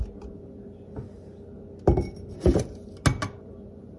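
A handful of short clicks and knocks of a plastic measuring cup and utensils while a cup of self-rising flour is scooped out, the loudest coming in the second half.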